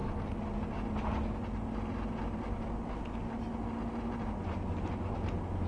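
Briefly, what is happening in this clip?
Scania OmniCity bus's diesel engine and drivetrain heard from inside the passenger cabin while the bus is under way, with light interior rattles.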